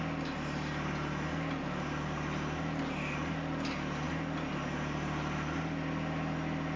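John Deere 1025R compact tractor's three-cylinder diesel engine running steadily, with a few faint clicks.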